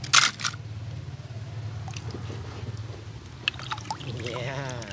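A toy car splashing into a tub of water, the loudest sound just after the start, followed by water trickling and sloshing as the toys are handled. A steady low hum runs underneath, and a wavering, warbling tone comes in near the end.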